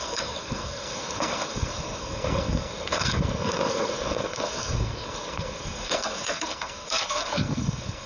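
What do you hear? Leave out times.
Metal ladle stirring fish soup in a large metal pot: liquid sloshing.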